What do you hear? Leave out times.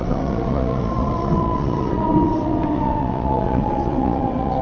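JR West 225 series electric train running sound as it slows into a station. Its traction motor whine sounds as several tones falling slowly in pitch while the train brakes, over a steady rumble of wheels on rail.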